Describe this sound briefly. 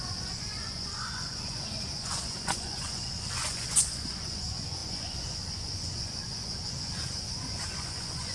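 Steady high-pitched drone of insects, over a low background rumble, with a few short clicks.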